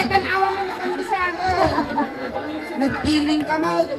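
Speech only: people talking into handheld microphones, with chatter around them.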